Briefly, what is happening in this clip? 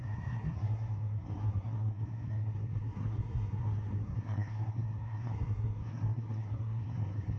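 Electric special rapid train running at speed through a rail tunnel: a steady low rumble of wheels on rail, with a faint steady whine above it.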